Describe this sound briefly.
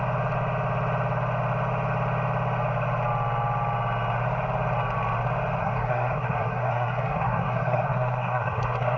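Loud, steady engine sound of a tractor with a front loader, with a higher whine that shifts in pitch several times, typical of the loader hydraulics being worked.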